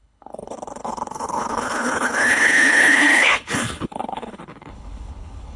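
Chihuahua puppy growling. The growl rises in pitch and loudness over about three seconds and ends in a short yap.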